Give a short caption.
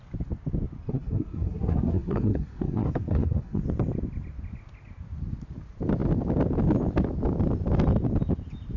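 Wind buffeting a handheld phone's microphone, a loud low rumble that swells and drops in gusts, with footsteps on pavement.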